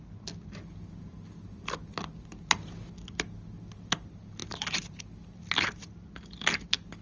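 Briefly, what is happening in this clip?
Hands working glossy slime and a plastic clay case.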